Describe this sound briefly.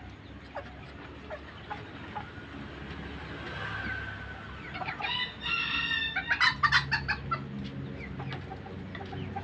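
Serama bantam chickens clucking throughout.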